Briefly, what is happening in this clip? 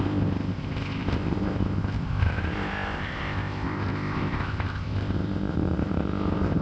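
KTM 250 SX-F single-cylinder four-stroke motocross bike ridden hard, the engine revving up and down through the gears and dropping off briefly each time the throttle is closed, several times across the lap.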